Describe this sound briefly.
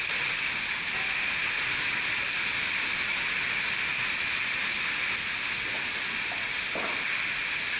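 Cave streamway water rushing and splashing in a steady, unbroken hiss.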